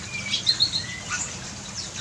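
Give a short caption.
Several songbirds calling in an aviary, over a steady low hum.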